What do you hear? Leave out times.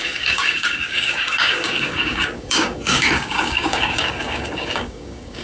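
A metal spoon stirring kefir and baking soda in a small glass bowl: faint scraping and light clinks against the glass.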